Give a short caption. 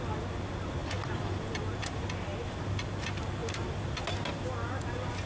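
Metal bimini top bow tubes clicking and knocking together as they are handled and slid into place: a scattered series of sharp clicks.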